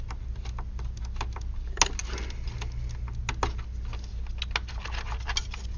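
Small plastic clicks and scratches of gloved fingers working a ribbon cable's connector loose from a computer motherboard, with one sharper click about one and a half seconds in. A steady low hum runs underneath.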